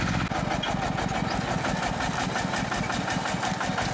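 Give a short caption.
Small farm tractor's Kubota KRT140 single-cylinder diesel engine running with a steady, rapid beat.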